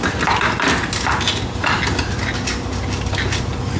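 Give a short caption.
Scattered light metallic clinks and taps as a replacement transfer case encoder motor is pushed up against the transfer case by hand and worked onto its splines.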